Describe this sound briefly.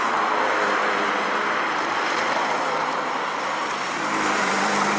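Classic Fiat 500's air-cooled two-cylinder engine revving through a gymkhana run, its pitch rising and falling with each burst of throttle and gear change.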